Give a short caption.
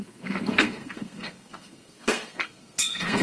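Clatter of objects being handled and set down on a workbench.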